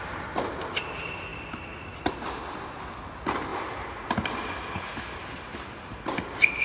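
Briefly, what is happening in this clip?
Tennis rally on an indoor hard court: a series of sharp pops of rackets striking the ball and the ball bouncing, each with an echoing tail.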